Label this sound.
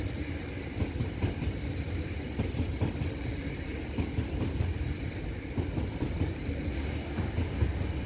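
freight train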